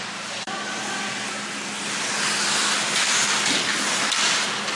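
Hockey players' skates scraping and sticks knocking in a scramble around the goal, over the hollow hum of an indoor rink. A single sharp crack a little under four and a half seconds in is the loudest sound.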